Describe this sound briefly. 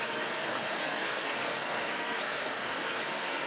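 Automatic A4 paper roll-to-sheet cutting machine running: a loud, steady mechanical noise.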